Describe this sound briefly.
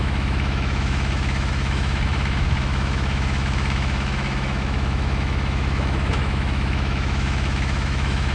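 An engine idling steadily, a low even hum that does not change.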